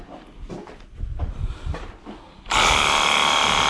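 Ingco 20 V cordless pressure washer paused, with a few handling knocks, then starting up suddenly about two-thirds of the way in and running steadily as it sprays soapy foam through its bottle foam attachment.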